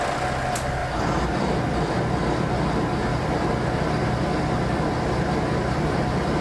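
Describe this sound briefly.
DAF marine diesel engine starting up and running.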